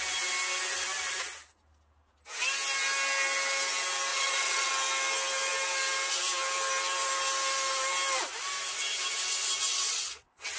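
Electric power carving tool cutting into cedar in four runs, a steady high motor whine over a rushing cutting noise. The longest run lasts about six seconds, and its whine drops in pitch as the tool winds down.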